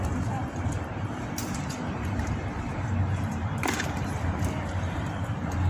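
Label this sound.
rope hauling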